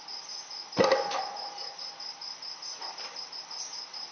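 Metal-framed chair set down on a wooden stage floor: a sharp knock about a second in and a lighter knock just after. A steady, fast-pulsing high chirp runs underneath.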